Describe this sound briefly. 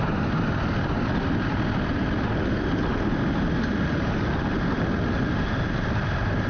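Motorcycle under way, its engine running steadily under a constant rush of riding noise.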